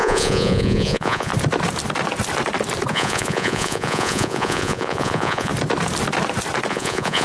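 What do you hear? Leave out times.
Animal sounds in turn. A steady low hum of even pitch comes first.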